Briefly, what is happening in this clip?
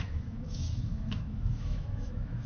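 A felt-tip marker stroking across paper, heard as a quick series of short hissing strokes, about a dozen, over a low steady room hum.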